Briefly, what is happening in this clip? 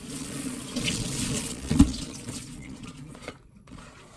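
Kitchen tap running into a sink as lettuce is rinsed, in two stretches of steady splashing hiss, with quieter handling of the leaves between and after.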